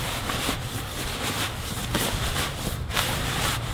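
Crinkly rustling of a down sleeping bag's nylon shell as it is rolled up and squeezed by hand, with many small crackles.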